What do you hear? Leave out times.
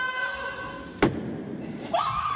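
Dance performance soundtrack.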